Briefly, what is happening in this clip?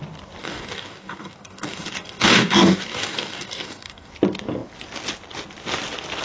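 A handheld cordless power driver running a screw into a plastic switch bracket.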